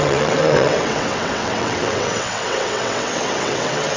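A motor vehicle's engine running steadily, a low hum over a wash of noise.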